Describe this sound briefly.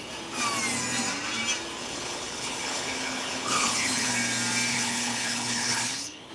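Craftsman portable table saw ripping a weathered reclaimed board lengthwise into baseboard stock.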